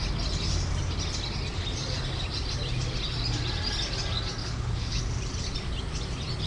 swallows at the trees near Malá chuchle